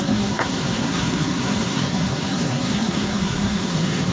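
Chicken pieces sizzling steadily as they fry in a nonstick wok, with two sharp clicks in the first second.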